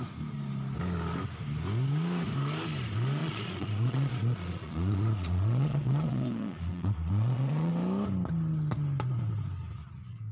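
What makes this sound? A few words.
car engine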